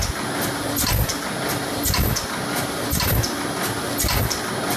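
Pyramid tea bag tagging machine running, cycling about once a second, each stroke a low thump with sharp clicks, with lighter clicks in between.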